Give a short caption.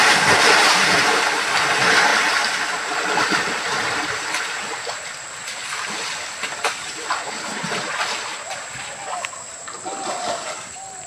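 Muddy stream water rushing and splashing around a wading elephant.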